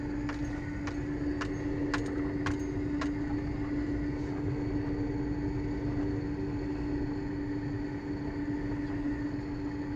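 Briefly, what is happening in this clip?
Car engine running steadily at low speed, heard from inside the cabin, with a steady hum and scattered light clicks.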